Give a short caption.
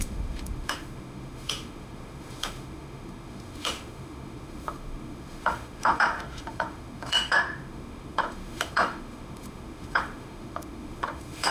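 Metal fork clinking and scraping against a ceramic plate while mashing baked sweet potato. The clinks are irregular and come now singly, now in quick clusters of several.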